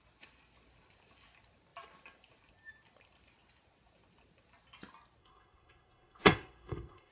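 An insulated water bottle set down on a hard glossy tabletop: one loud knock about six seconds in and a softer second knock half a second later. Before that, only faint small clicks and ticks while she drinks from it.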